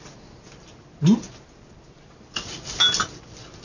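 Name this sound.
chopsticks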